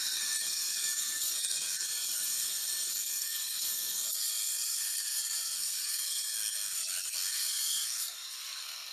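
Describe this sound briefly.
Small air-fed micro burner running with a steady hiss.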